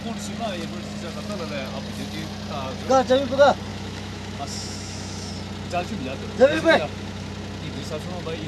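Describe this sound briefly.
A car engine idling with a steady low hum, under a heated spoken argument.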